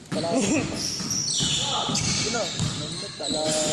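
A basketball bouncing on a hardwood gym floor in sharp strikes, with players' shouting voices echoing in the large hall.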